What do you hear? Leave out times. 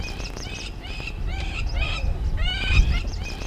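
A bird calling over and over.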